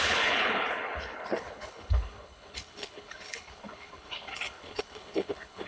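A single rifle shot, a sharp crack that echoes and fades away over about a second and a half. A dull low thump follows about two seconds in, with a few faint ticks and rustles after.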